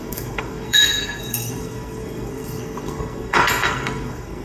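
Metal spoons and ladle clinking against ceramic bowls during a meal: one ringing clink about a second in, a couple of light taps, then a quick cluster of clinks and knocks a little past three seconds.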